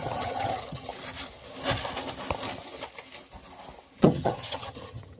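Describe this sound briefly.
Irregular rustling and light clicks of a plastic microwave-meal tray being handled.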